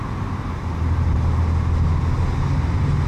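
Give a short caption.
Outdoor background noise: a steady low rumble with a low humming drone that changes pitch now and then, like distant road traffic.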